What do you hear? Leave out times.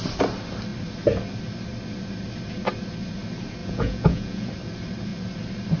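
Irregular clicks and knocks of hand tools and bolts against metal as the rocker cover of a Land Rover Td5 diesel is being bolted down on a new gasket.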